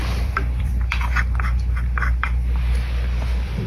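Cat crunching dry kibble: a string of small, quick crunches in the first half, then a pause and one more click near the end.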